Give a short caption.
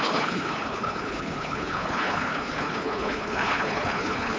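Water rushing and splashing against a Venice vaporetto under way, over the steady hum of its engine, with wind on the microphone.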